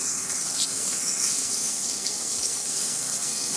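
Steady sizzling hiss from a steel pot of rice and beans cooking on the stove, with a few faint clicks and a short falling squeak near the end.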